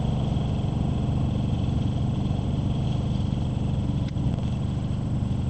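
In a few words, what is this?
trencher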